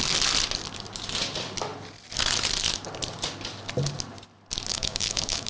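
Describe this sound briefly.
A foil Magic: The Gathering collector booster pack wrapper being torn open and crinkled, in several crackling bursts.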